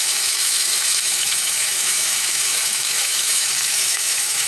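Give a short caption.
Pieces of meat sizzling in hot oil in a shallow pan, a steady hiss.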